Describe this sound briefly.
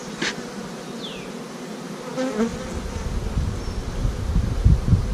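Honeybees buzzing around an open hive, a steady hum.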